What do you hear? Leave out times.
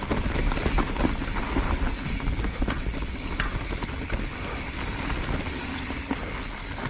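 Mountain bike riding down a dirt forest trail: tyres rolling over dirt, roots and leaves with constant clatter and knocks from the bike over the bumps, and a steady low rumble of wind on the microphone.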